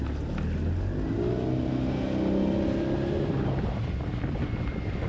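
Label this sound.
outboard motor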